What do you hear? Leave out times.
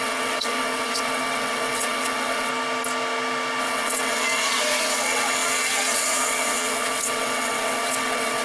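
Merkur 34C safety razor with a Concord blade scraping through shave butter on a stubbled scalp in slow, faint strokes with scattered light clicks, the blade tugging on the stubble.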